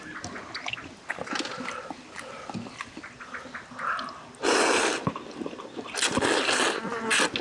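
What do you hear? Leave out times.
Noodles being slurped and chewed, in several long noisy slurps, with chopsticks clicking against stainless steel bowls.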